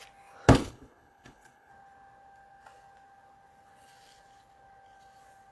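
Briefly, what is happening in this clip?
Paper cut-outs being handled and pressed down on a card on a wooden table: mostly quiet.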